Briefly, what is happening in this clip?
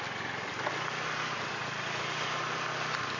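An engine running steadily, its pitch shifting slightly now and then.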